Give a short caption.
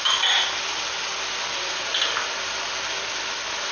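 Chicken in melted butter sizzling faintly and steadily in a wok.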